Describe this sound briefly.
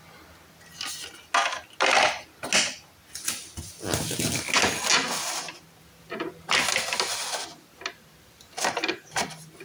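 Irregular plastic clicks, taps and rattles from the cars of a Playmobil toy train being handled by hand: their clear plastic roofs and doors moved and set back in place.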